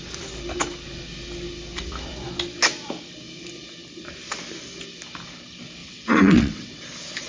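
Close-up eating sounds: fingers working rice and fish curry, with scattered lip smacks and chewing clicks. About six seconds in there is one short, loud throat noise.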